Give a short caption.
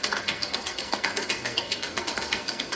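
Tap shoes striking a stage floor in fast, irregular runs of sharp taps.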